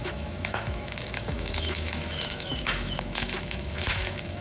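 Tarantula eggs frying in a hot pan, popping and crackling in scattered sharp clicks, while a spatula pushes them around the pan.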